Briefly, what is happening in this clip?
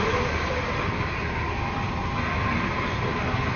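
Steady rumbling background din from the building's plumbing system, heard as a constant low rumble with a faint hum. The lecturer puts it down to water going through the system.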